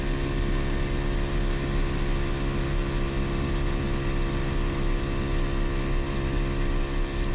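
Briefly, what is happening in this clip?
Swapped-in 125cc pit bike engine of a modified 1981 Honda ATC70 mini three-wheeler, a single-cylinder four-stroke, running at a steady cruising speed while riding. Wind rumbles on the microphone underneath.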